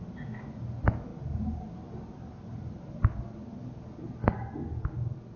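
A marker tapping sharply against a whiteboard as digits are written fast, four short knocks at uneven intervals over low background noise.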